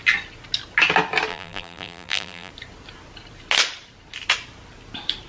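Sharp cracks and snaps of boiled crawfish shells being broken and peeled by hand, about eight in all, the loudest about three and a half seconds in.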